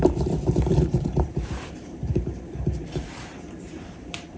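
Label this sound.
blueberries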